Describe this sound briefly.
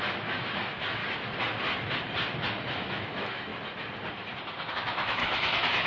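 New York Central steam locomotive 2886 working hard up a grade.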